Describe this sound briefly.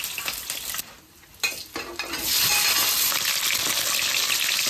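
Fatty Chinese cured pork (larou) sizzling in hot oil in a wok while a spatula stirs and scrapes.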